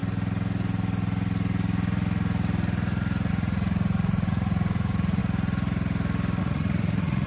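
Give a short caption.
Small single- or twin-cylinder gasoline engine running steadily at constant speed.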